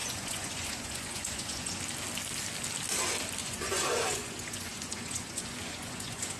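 Spaghetti being stirred and tossed in hot garlic oil in a pot: a steady sizzle with light clicks of the metal utensil against the pot. A louder burst of stirring noise comes about three seconds in.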